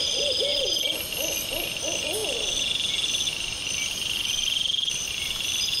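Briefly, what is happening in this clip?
Crickets chirping in a steady, repeating night chorus of high chirps and trills.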